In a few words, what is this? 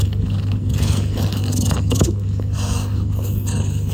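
cat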